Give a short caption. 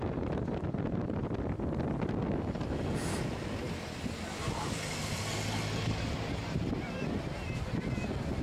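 Wind rumbling on the camera's microphone, with the chatter of a crowd of people behind it.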